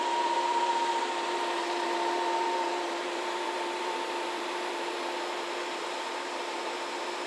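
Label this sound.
train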